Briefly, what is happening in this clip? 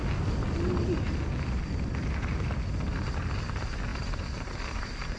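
Mountain bike descending a dirt downhill trail: wind rumbling on the microphone over tyre noise, with frequent small clicks and rattles from the bike over rough ground.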